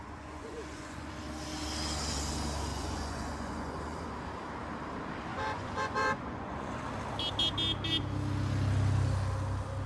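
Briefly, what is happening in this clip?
Cycling team support cars driving past close by one after another, tyres and engines swelling and fading.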